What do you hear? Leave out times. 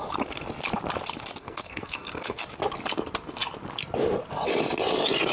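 Close-miked eating of braised fish: wet chewing and many sharp lip-smacking clicks.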